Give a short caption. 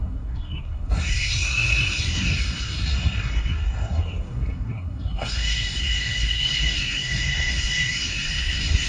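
Electric ducted fans of an E-flite A-10 RC jet whining: throttled up suddenly.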